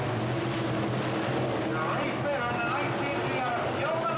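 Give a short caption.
IMCA Modified dirt-track race cars' V8 engines running together around the oval, a loud, steady blend of several engines.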